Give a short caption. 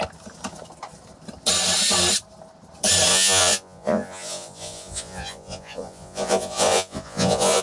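Cordless drill run in a series of short bursts with a motor whine, drilling holes and driving screws into wooden boards. Clicks and rattles of handling the drill and screws come between the bursts.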